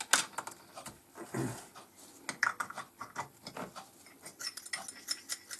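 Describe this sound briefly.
A copper-rod scoop and stirrer clinking against a glass jar and a small metal cup as white spirit is added to paint, with scattered clicks and taps.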